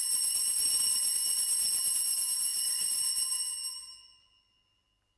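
Altar bells shaken in a continuous bright ringing peal that starts suddenly, holds for about four seconds, then dies away with a lingering ring: the bells rung at the elevation of the chalice during the consecration at Mass.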